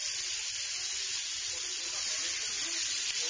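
Chicken pieces frying in hot oil in a flat pan, a steady sizzle.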